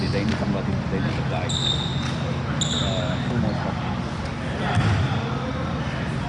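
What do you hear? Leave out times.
Indistinct voices echoing in a large gym, with a basketball bouncing now and then on the hardwood court and occasional short high squeaks like sneakers on the floor, over a steady low hum.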